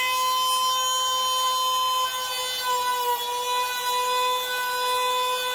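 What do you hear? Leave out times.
A small high-speed power-tool motor whining at a steady pitch.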